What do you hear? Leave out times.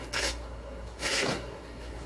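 Intermittent scraping strokes of hand work on a masonry wall and its formwork, about six in all.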